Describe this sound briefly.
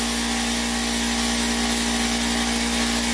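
Air compressor motor running steadily under the hiss of an HVLP spray gun spraying paint.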